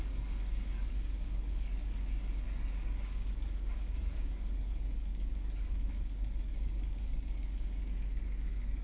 梗枋漁港, 頭城鎮更新里 - In the fishing port
In the fishing port, Traffic Sound, Birdsong sound, Hot weather, Sound of Factory